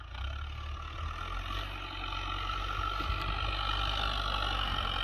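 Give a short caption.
Fiat 640 DT tractor's diesel engine working under load while pulling a reversible plough.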